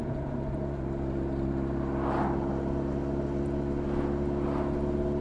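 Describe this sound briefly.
Honda CB1300's inline-four engine running steadily under way.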